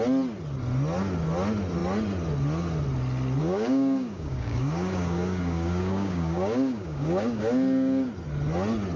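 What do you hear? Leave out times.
Polaris Khaos 9R snowmobile's 850 two-stroke twin revving up and down over and over as the throttle is worked while riding.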